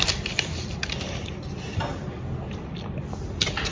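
Chocolate bar's paper wrapper being handled, crinkling softly with a few faint crackles.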